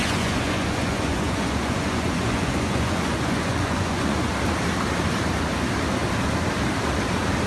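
Steady rushing of water from a waterfall cascade.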